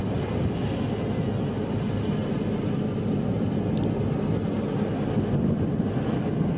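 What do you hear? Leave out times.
Punni Grain Cruiser combine harvester running steadily while it cuts and threshes standing wheat: an even, dense mechanical drone of its engine and threshing machinery.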